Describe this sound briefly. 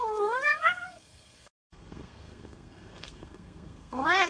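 Domestic cats meowing: a couple of meows.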